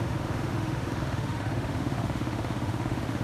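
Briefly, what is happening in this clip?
A small engine idling steadily, with an even, rapid firing beat.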